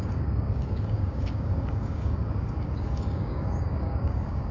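Steady low outdoor rumble with no clear events, a fluttering background noise of the kind made by wind on a handheld phone's microphone or distant traffic.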